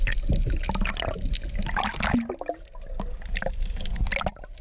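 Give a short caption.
Seawater gurgling and sloshing around a GoPro held just under the surface, muffled, with many irregular clicks and pops over a steady low rumble.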